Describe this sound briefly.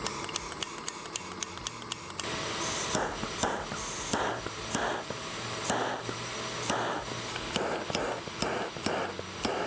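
Handheld gas torch burning with a steady hiss as it scorches wood.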